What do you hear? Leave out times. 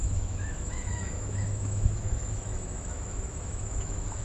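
A steady high-pitched insect drone from the riverbank, over a constant low rumble of wind and water.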